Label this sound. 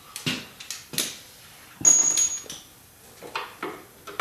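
ratchet wrench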